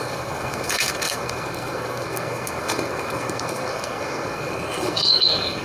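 Two sharp clicks about a second in, then a few faint ticks, as small wood is fed into the fire base of a Kelly Kettle wood-burning kettle. Near the end a bird gives a short burst of chirps over a low steady outdoor background.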